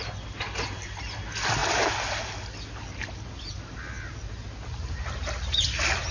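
A cast net lands on shallow pond water with a splash about one and a half seconds in, then water sloshes and drips as the net is hauled up near the end. Birds call now and then.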